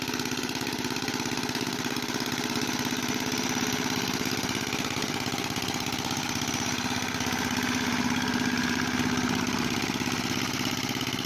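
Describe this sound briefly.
Engine of a two-wheel hand tractor (mud boat tiller) running steadily as it hauls its cage wheels through a flooded rice paddy.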